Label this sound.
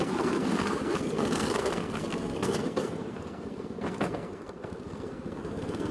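snow machine engine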